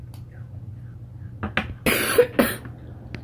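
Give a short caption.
A few light clicks of plastic Lego pieces.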